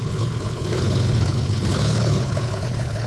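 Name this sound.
forklift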